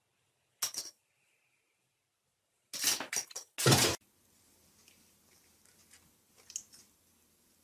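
A few short clattering bursts, with the loudest a heavy one about three and a half seconds in, then faint scuffling, from a small toy quadcopter drone knocking about on a wooden floor by a door frame.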